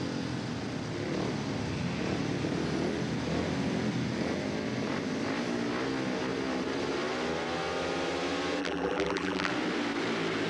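Several 500cc single-cylinder speedway motorcycle engines revving up before the start of a race, their pitch rising and falling again and again.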